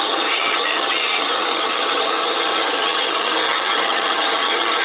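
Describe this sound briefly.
Business jet's engines running: a loud, steady rush with a thin high whine held on one pitch, and a voice faint beneath it.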